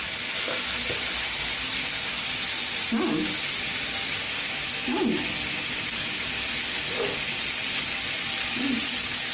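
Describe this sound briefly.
Bitter melon and vegetables sizzling steadily in a frying pan.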